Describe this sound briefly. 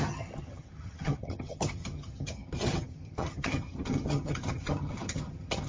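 Irregular knocks, clicks and scrapes as a compact clothes dryer's metal casing is maneuvered back into its cabinet and its foil vent hose is handled behind it.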